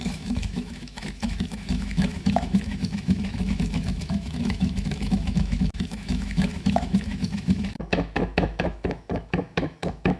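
Wire balloon whisk beating a dalgona coffee mixture by hand in a ceramic bowl: rapid clinking and sloshing strokes as the liquid froths up. For the last few seconds the strokes come in a more even, quick rhythm.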